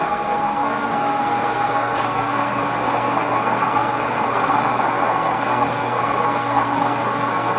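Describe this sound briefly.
Sharp metallic clicks and knocks of hands setting up work on a vertical milling machine.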